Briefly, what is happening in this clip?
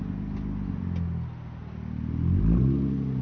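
2006 Acura TL's V6 running through a 3-inch straight-piped exhaust with no muffler, revved in a series of blips that rise and fall.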